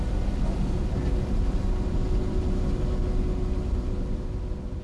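Bizon BS Z110 combine harvester running steadily under harvest, heard from inside the cab: a loud, even mechanical drone with two steady whining tones over it. It fades out near the end.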